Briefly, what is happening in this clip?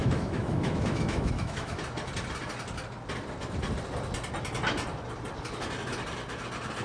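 Loaded freight train of tank cars rolling slowly past, with a steady rumble and clatter of wheels on rail.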